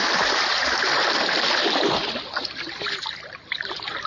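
Water splashing as a person moves about in waist-deep river water, loudest for the first two seconds, then dying down to scattered trickles and drips.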